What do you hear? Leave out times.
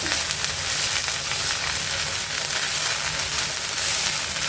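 Freshly washed drumstick (moringa) leaves sizzling steadily as they sauté in hot oil in a pan.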